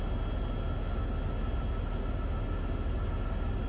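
Helicopter engine and rotor noise heard inside the cabin in flight: a loud, steady low rumble with a thin, steady whine above it.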